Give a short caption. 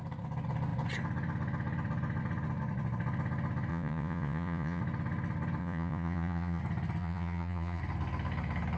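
Evinrude two-stroke outboard motor running out of the water on a garden-hose flush during winterizing.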